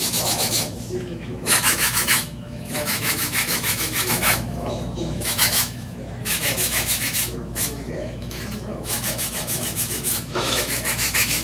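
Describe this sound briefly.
Hand nail file rubbing back and forth across acrylic nail tips to shape them, in runs of quick rasping strokes broken by short pauses, over a faint steady hum.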